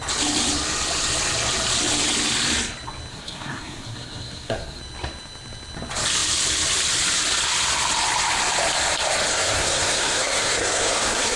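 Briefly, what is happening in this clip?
Bathroom sink tap running.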